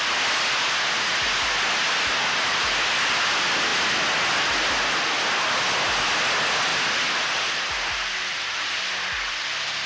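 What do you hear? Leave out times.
Stoke Space Hopper 2 test vehicle's rocket engine firing through a hop.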